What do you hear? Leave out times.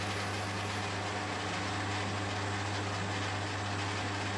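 Metal lathe running steadily with a strong low motor hum, its tool taking a facing cut across the front of a steel propeller driver.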